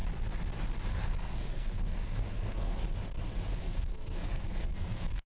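Loud, steady noise inside a car's cabin at about 140 km/h: wind, tyre and engine noise with a heavy low rumble. It cuts off abruptly about five seconds in.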